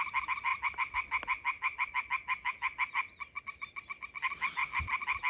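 Frogs calling in chorus, a fast, even rattle of about seven or eight croaks a second. It grows quieter in the middle and picks up again about four and a half seconds in.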